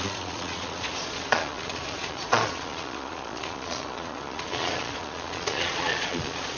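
Boiled rice noodles sizzling in hot oil as they are stir-fried with a spatula in a stainless steel pan, with stirring and scraping and two sharp knocks of the spatula against the pan about one and a half and two and a half seconds in.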